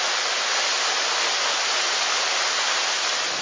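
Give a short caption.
Steady rushing of falling water.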